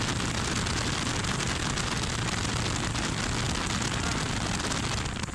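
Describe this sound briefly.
Dodge Ram HEMI V8 running with a valve cover off and the valvetrain open.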